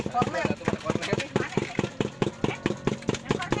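Spoon stirring a drink in a cup, a rapid, even tapping of about seven knocks a second, over a steady low hum.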